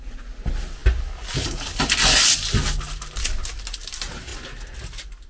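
A clear plastic packet rustling and crinkling as it is picked up and handled, loudest in a burst of about a second near the middle, with a knock about half a second in.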